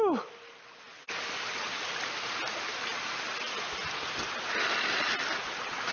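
A long, steady-pitched human howl or 'woo' call ends with a falling glide under half a second in. After a moment of near silence, a small creek runs steadily, with one sharp click near the end.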